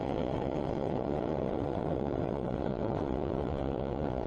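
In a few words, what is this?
wind and surf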